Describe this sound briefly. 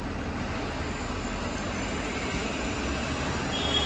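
Steady, loud rumble of a subway train running on the steel elevated structure overhead, mixed with idling buses and street traffic.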